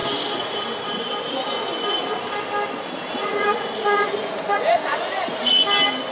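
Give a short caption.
Vehicle horns of a motorcycle and scooter procession honking.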